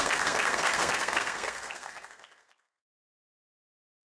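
Audience applauding, a dense patter of many hands clapping that fades out after about two and a half seconds.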